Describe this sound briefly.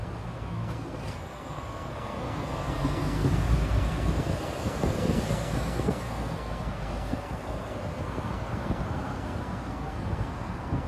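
City road traffic.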